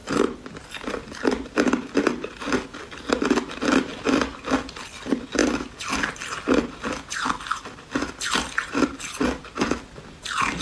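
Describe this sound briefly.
Clear ice cubes being bitten and chewed.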